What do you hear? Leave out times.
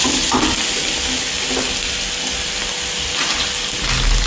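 Food sizzling in a hot wok as it is stir-fried, the sizzle rising and falling as it is stirred. A few louder knocks come through.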